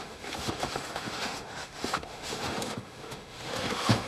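Rustling and light scraping as pink rose wall decorations are handled and pulled from a bag, with small ticks and one sharper click near the end.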